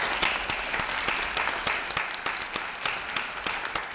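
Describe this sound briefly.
An audience applauding, with many hands clapping at once.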